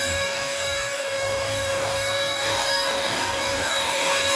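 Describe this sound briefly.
Farasla cordless handheld car vacuum running steadily with a high whine, its crevice nozzle rubbing and scraping over a rubber floor mat and a seat.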